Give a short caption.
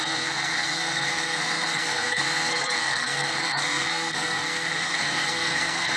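Countertop blender crushing frozen lemon and orange pieces with sugar and water.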